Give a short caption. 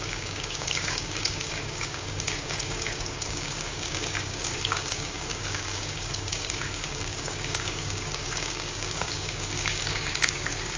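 Chicken drumsticks frying in hot oil in a skillet: a steady sizzle with many small crackles and pops. The chicken is nearly cooked.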